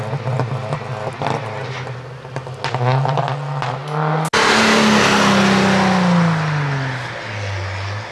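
Rally car engines at full effort: one car accelerating away, its note rising, with sharp cracks; then, after an abrupt cut about halfway, a second car goes by loud and close, its engine note falling steadily before starting to rise again near the end.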